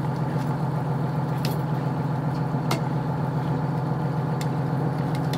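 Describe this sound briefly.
A fishing boat's engine running steadily at an even pitch, with a few light clinks and rattles over it.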